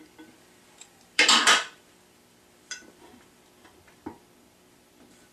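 Metal hand tools and bolts clinking against the drill press's metal base during assembly, with one loud metallic clatter lasting about half a second, a second in, followed by a few lighter clicks.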